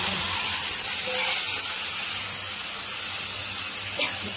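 Masala paste sizzling as it hits hot oil in an iron kadhai of small whole eggplants, loudest at first and then settling into a steadier, softer sizzle. A single short click about four seconds in.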